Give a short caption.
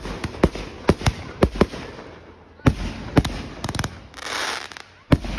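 Aerial firework cakes firing in rapid volleys of launch thumps and bursting shells, with crackling between the bangs.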